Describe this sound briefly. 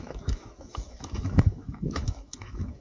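Mountain bike rattling over a rocky singletrack: irregular clicks, knocks and low thumps from the wheels, frame and drivetrain as it rolls over rough ground.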